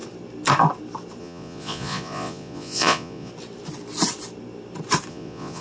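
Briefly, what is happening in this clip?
Large kitchen knife dicing an onion on a cutting board.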